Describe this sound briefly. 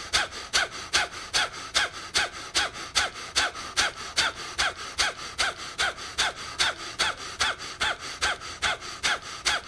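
Kapalbhati pranayama breathing.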